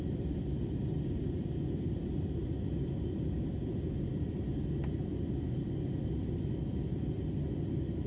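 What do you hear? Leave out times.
Steady cabin noise of a jet airliner in flight: a loud, even rumble of engines and rushing air, with a faint steady high whine above it.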